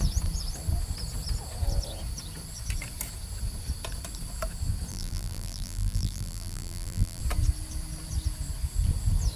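Insects calling in a steady, continuous high drone, with short high chirps here and there. Irregular low rumbling and a few clicks sit underneath.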